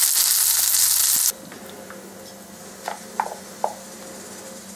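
Syrniki frying in a pan of hot oil, sizzling with a loud, even hiss that cuts off abruptly about one and a half seconds in. After that it is quiet, with a few faint clicks against a glass bowl.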